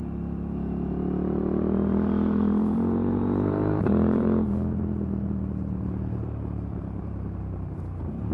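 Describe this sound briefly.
KTM 890 Duke R's parallel-twin engine through an Akrapovic silencer and Arrow decat pipe, heard from on board while riding: the exhaust note rises in pitch under acceleration several times and drops away sharply each time, between stretches of steadier running.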